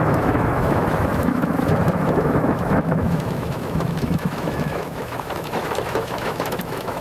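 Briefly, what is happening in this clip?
Steady rain falling through a thunderstorm, with thunder rumbling in it several times, low and rolling.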